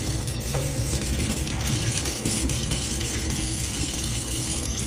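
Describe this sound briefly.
A few sharp knocks.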